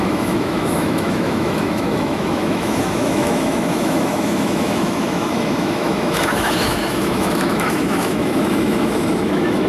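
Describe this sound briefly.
Cabin noise of a Boeing 737-800 landing, heard inside the cabin: the steady, loud rumble of its CFM56 engines and rushing air.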